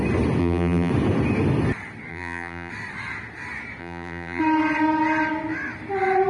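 An empty freight train rolls past with a dense, steady rumble that cuts off abruptly. A few seconds later, a horn sounds two long notes, the second one higher.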